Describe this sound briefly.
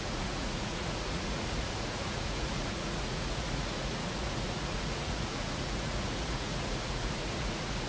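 Small waterfall: water pouring in several streams over a low stone dam and splashing onto the rocks below, a steady, unchanging rush.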